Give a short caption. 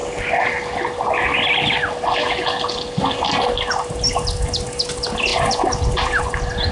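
Several wild birds chirping and calling over one another in short, frequent notes, with a steady faint hum underneath.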